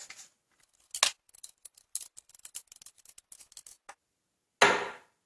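Small metallic clicks and scraping of a two-toothed forend wrench turning the slotted nut that holds the old forend on a pump shotgun's action bars: one sharp click about a second in, a run of faint light clicks, then a short louder sound near the end.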